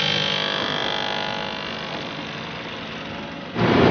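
A steady mechanical hum made of several steady tones, slowly fading. Near the end it switches abruptly to much louder rushing noise over a low steady drone.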